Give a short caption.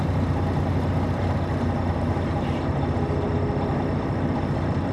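Detroit Diesel Series 60 diesel engine of a 2002 MCI D4000 coach, heard from inside the bus, running at a steady speed.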